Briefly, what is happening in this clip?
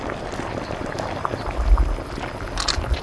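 Spicy ramyun broth boiling in a wide pan, a steady bubbling and sizzling, with a few sharp clicks from the pan and utensils.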